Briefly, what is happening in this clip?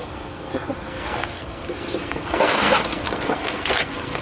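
Outdoor garden ambience with faint bird chirps.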